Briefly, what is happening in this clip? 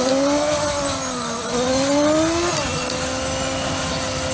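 Car engine heard from inside the car on a sped-up dashcam recording.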